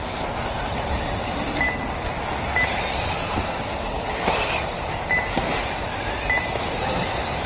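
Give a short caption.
1/8-scale electric RC off-road buggies running on the track, a steady wash of motor and tyre noise.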